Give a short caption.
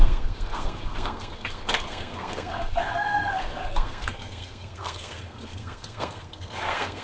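Water from a garden hose running and splashing onto a wet concrete floor.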